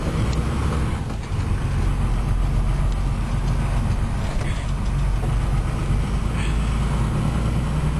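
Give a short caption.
Cummins B-series diesel in a Zil-131 military truck running under load as the truck drives slowly, heard from inside the cab. A few short knocks and rattles are heard over the steady engine sound.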